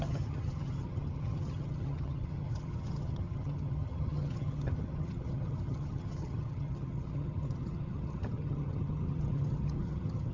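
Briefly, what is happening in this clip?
Steady low rumble of a moving truck's engine and road noise heard from inside the cab.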